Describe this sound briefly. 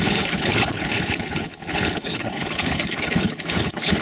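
Yamaha PW50's 49 cc two-stroke single being kick-started over and over, the engine cranking with each kick of the kickstarter. The attempts are uneven and come in many short strokes.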